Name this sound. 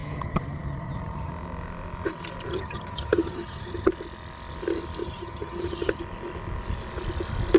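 fishing gear handling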